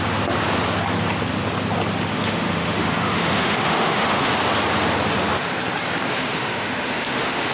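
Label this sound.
waves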